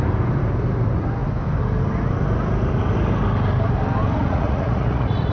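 Street ambience of a steady hum of motorbike traffic with faint voices. A short high-pitched tone sounds about five seconds in.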